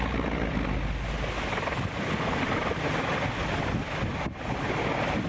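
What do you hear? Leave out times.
Hurricane wind gusting hard, rushing through cabbage palm fronds and buffeting the microphone.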